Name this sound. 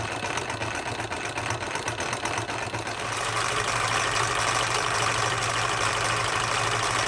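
hot air engine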